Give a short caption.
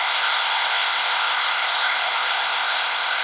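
Propane torch burning with a steady hiss, heating a soldered gun sight base to melt off the excess solder.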